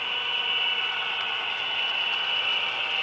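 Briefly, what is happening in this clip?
Sound-equipped Atlas HO-scale CN GP40-2W model locomotive, its small onboard speaker playing a diesel engine running.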